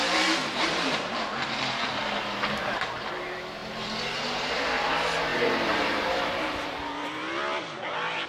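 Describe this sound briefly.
A 1995 Ford Mustang GTS-1 Trans-Am race car's 750 hp Ford V8 revving hard, its note climbing and dropping again and again as it accelerates, shifts and drives past.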